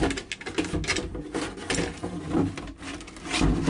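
Plastic rear case of an Apple Macintosh SE being fitted down over the chassis: an irregular run of scrapes, rubs and knocks, with the loudest knocks near the end.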